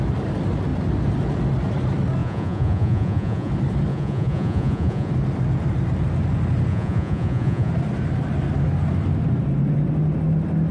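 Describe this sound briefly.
Demolition derby truck engines running steadily in a concrete tunnel.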